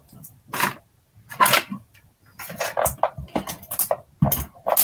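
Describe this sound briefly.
Small paper pieces and craft tools handled on a desk.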